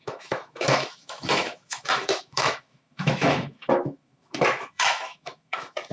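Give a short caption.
An Upper Deck The Cup hockey card box being unwrapped and opened by hand: plastic shrink-wrap crinkling and tearing, and the metal tin and its lid clunking and scraping as they are handled. The sound comes as a string of short, irregular rustles and knocks.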